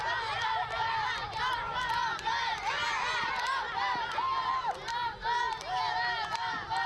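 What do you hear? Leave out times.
A crowd of children shouting and shrieking together, a continuous loud mass of overlapping young voices.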